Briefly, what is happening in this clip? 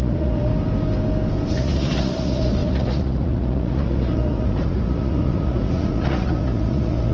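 JCB backhoe loader's diesel engine running steadily under load, with a steady whine over it. Scattered short knocks and clatter come as the backhoe bucket digs into a gravel pile.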